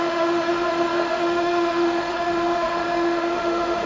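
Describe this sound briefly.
Sustained drone from a film soundtrack.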